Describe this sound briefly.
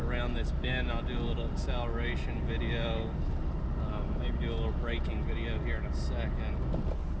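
Classic Mini Balmoral Edition on the move, heard from inside the cabin: its engine and road noise make a steady low drone with no change in pace.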